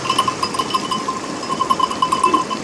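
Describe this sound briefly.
Steady rush of running water, like a stream or trickle.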